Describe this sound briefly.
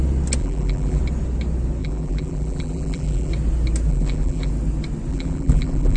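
Car being driven, heard from inside the cabin: a steady low engine and road rumble.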